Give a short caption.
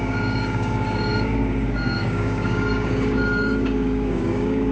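Mini excavator's diesel engine running steadily while its travel alarm beeps in an even, repeating series as the machine tracks along.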